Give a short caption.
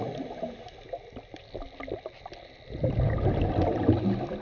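Scuba regulator exhaust bubbles heard underwater.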